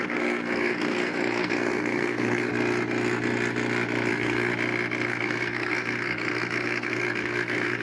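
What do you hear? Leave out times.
The compressor of a 120-volt window air conditioner running on 240 volts, double its rated voltage, makes a loud, steady buzzing hum.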